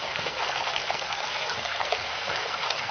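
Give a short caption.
Small, clear woodland brook trickling over stones: a steady run of tiny splashes.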